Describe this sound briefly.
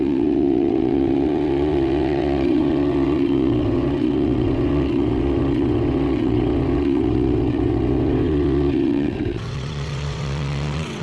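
Turbocharged pit bike's single-cylinder engine running hard under acceleration, its pitch climbing again and again and dropping at each gear change.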